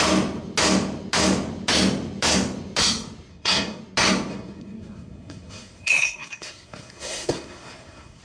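Ball-peen hammer striking a fabricated steel bumper, nine ringing blows at an even pace of about two a second, knocking in the cut-out piece of a rectangular backup-light hole. A few lighter knocks and clinks follow.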